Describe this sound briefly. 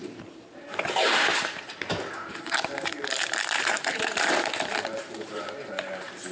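A foil trading-card pack wrapper crinkling and tearing open.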